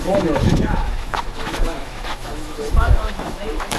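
Men's voices shouting and calling out at ringside during a sparring round, with a couple of sharp smacks of boxing gloves landing, one about one and a half seconds in and one near the end. A low rumble of wind on the microphone runs underneath.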